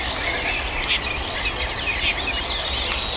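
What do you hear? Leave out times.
Wild songbirds singing together, many short chirps and trills overlapping throughout, over a faint steady low rumble.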